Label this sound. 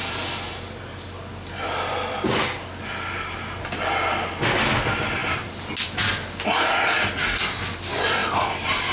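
breathing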